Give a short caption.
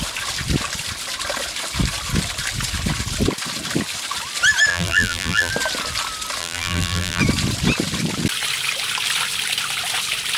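Shallow water trickling in a small stone-lined pond, with low splashes and knocks as hands work stones in the water.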